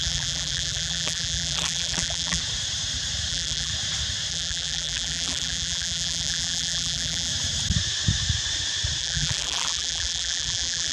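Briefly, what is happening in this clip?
Steady insect chorus, a constant high buzz in several bands, with scattered low rustles and knocks from handling and movement on the rock.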